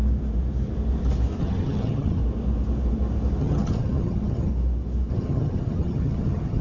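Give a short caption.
Inside a Stadler GTW diesel light rail car of the River Line under way: a steady low rumble and drone of the diesel engine and wheels on the track.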